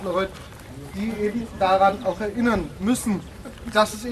moedlareuth - deutsch-deutsches museum
Produktion: Deutschlandradio Kultur/Norddeutscher Rundfunk 2009